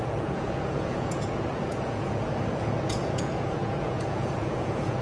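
A few light metallic clicks from handling a brake-line flaring tool as the freshly flared copper line is freed, over a steady low hum. A sharper click comes at the very end.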